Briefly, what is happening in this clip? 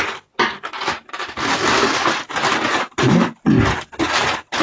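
Latex modelling balloons (160-size) squeaking and rubbing against each other as they are twisted and handled, in irregular bursts.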